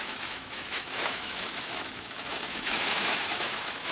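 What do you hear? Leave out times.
Tissue paper crinkling and rustling in irregular bursts as hands crease it into folds and press it flat onto glued paper.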